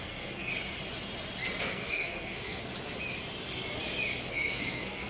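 Small birds chirping: short, high, slightly falling notes repeated about twice a second over a faint low background rumble, with a soft click about three and a half seconds in.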